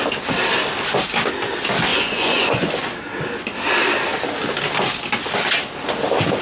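Breathing through a gas mask, with the rustle of a rubberised apron, as a person does sit-ups. It comes in irregular noisy bursts about once a second.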